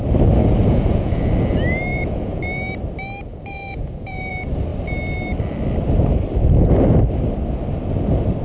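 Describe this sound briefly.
Paraglider variometer beeping in short chirps, some sliding up in pitch, in uneven runs with gaps, the climb tone that signals lift. Under it, steady wind rush on the microphone swells in gusts.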